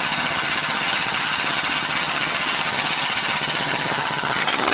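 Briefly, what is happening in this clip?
Woodland Mills HM126 portable bandsaw mill running, its engine under load as the band blade is pushed through a log to cut a slab.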